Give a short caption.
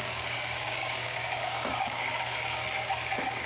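Battery-powered outboard motor of a 1968 Ideal Motorific Boaterific toy boat running in bathtub water: a steady geared whirring rattle, with a few light clicks now and then.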